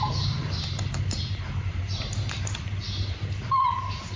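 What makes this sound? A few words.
monkey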